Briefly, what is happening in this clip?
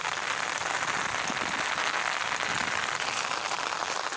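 Rainwater runoff rushing along a shallow muddy channel beside grass, a steady splashing hiss of running water.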